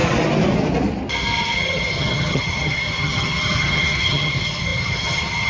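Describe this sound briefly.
F-16 Fighting Falcon jets passing low overhead.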